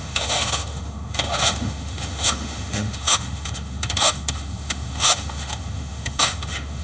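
Shovels scraping mud off a landing craft's steel bow ramp: irregular scrapes about once a second, over a steady low hum.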